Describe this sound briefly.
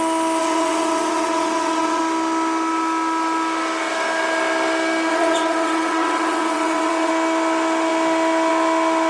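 Overhead pin router running at speed with a steady high whine.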